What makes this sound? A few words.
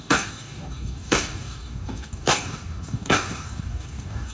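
machete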